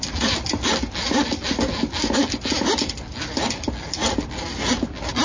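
Steel drain-snake cable scraping and rasping in irregular strokes as it is pulled back by hand out of a sewer clean-out pipe after clearing the clog.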